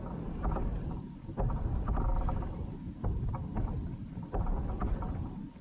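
Knocks and thumps from a plastic sit-on-top fishing kayak and its fittings as the person in it shifts about, over a low rumble. Among them is a short creaking squeak about two seconds in.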